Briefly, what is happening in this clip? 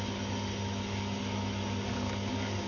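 Steady low electrical hum.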